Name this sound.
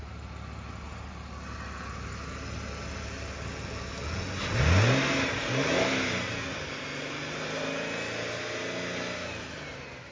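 car engine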